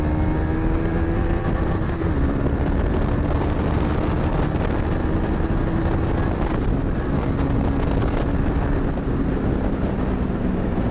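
KTM Duke 250's single-cylinder engine pulling hard with the dB killer removed from its exhaust. The revs climb steadily, then fall suddenly at an upshift about two and a half seconds in, climb again, and fall at another shift around six and a half seconds in.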